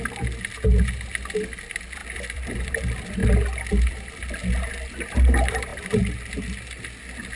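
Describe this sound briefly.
Muffled underwater sound of exhaust bubbles around twin Yanmar sterndrives.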